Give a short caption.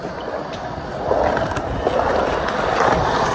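Skateboard rolling on a concrete skatepark surface.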